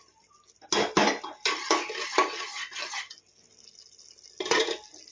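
Metal ladle scraping and clinking against the inside of a metal pressure cooker pot while stirring frying masala, a quick run of scrapes for a couple of seconds, then a single knock near the end.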